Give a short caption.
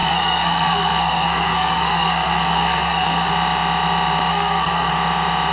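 Air compressor and paint spray gun running steadily while primer is sprayed: a constant hiss with a steady hum underneath, unchanging throughout.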